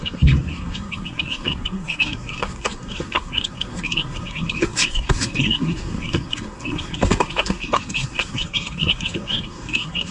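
A brood of chicken chicks peeping continuously, many short high peeps overlapping several times a second, with a few sharp clicks among them.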